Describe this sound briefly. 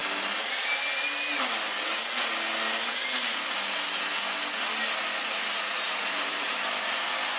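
CARDI PIRANHA 125 wall chaser with twin 125 mm diamond blades cutting a groove in solid brick.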